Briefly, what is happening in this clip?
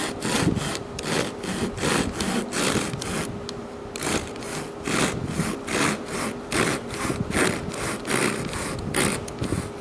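Fine-toothed handsaw cutting dovetail joints into a cedar board held in a vise.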